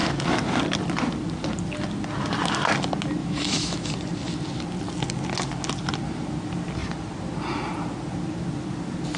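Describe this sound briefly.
Handling noise on a handheld camera: scattered clicks and crinkly rustles.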